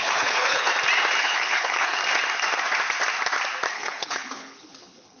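Audience applauding, dense clapping that dies away about four and a half seconds in.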